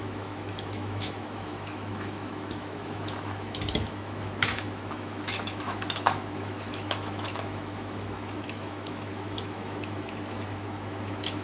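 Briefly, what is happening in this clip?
Small plastic parts and a screwdriver being handled on a workbench: scattered sharp clicks and taps as a 3D-printed plastic motor housing is unscrewed, taken apart and its parts fitted back together, in two busy spells. A steady low hum runs underneath.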